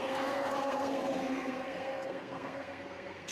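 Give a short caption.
Road traffic passing through the intersection.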